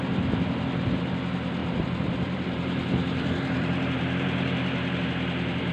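Fishing boat's engine running steadily, an even low hum with a hiss above it.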